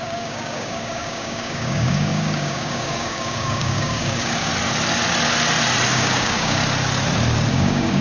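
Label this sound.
car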